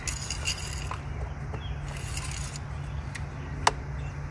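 Engine oil dipstick being slid in and out of its tube with a rag, making two short scraping, rustling passages, then a single sharp tap near the end. A steady low hum runs underneath.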